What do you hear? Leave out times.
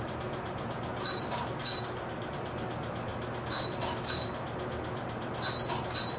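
Q-switched Nd:YAG laser firing pulses at the skin: about eight sharp clicks, each with a brief high tone, in three groups of two or three. The laser unit keeps up a steady machine hum underneath.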